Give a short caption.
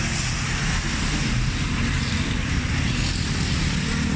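Street traffic: cars and motorcycles running past close by, a loud, steady rumble.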